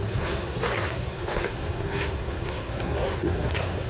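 Footsteps at an even walking pace, about six steps over a steady low rumble.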